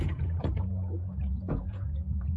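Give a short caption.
Small fishing boat's engine running with a steady low rumble, with irregular knocks and clatter on board.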